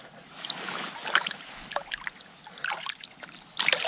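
Shallow river water sloshing and lightly splashing around hands holding a released asp, then a louder burst of splashing about four seconds in as the fish kicks free and swims off.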